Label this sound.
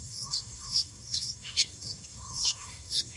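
bird nestling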